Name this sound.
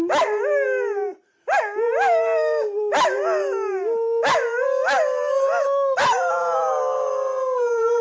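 dog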